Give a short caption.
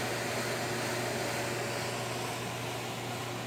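Homemade wooden compressed-air engine running, with a steady rushing hiss of air through its hoses and cylinders and the whir of its wooden gears and spinning flywheel.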